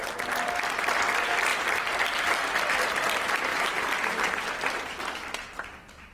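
Audience applauding, many hands clapping together, dying away over the last second.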